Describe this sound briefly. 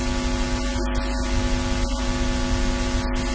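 Steady electrical hum, a constant buzzing tone with evenly spaced overtones, over a background hiss; no speech is heard.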